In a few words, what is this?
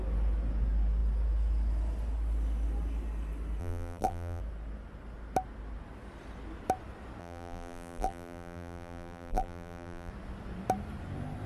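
traffic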